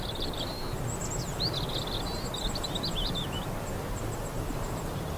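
A small songbird twittering and chirping in short high phrases over a low, steady background rumble.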